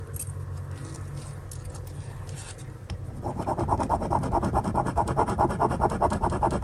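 Metal jewellery rubbed quickly back and forth on a black touchstone to leave a streak for acid testing: a rapid scratchy rasping from about three seconds in until just before the end, with only faint scratching before it.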